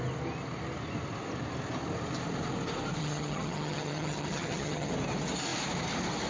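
A car-carrier truck with a Hino cab driving past in road traffic: a steady rush of engine and tyre noise that grows slightly louder.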